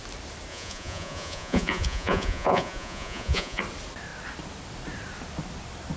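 Thin wooden rolling pin working dough on a wooden board, with a run of sharp wooden knocks and taps about one and a half to three and a half seconds in.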